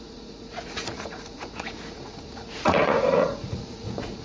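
Handling noise as a paper motherboard user-guide booklet is moved about and put down on a wooden table: faint rubs and small clicks, with one louder rustle and knock about three seconds in.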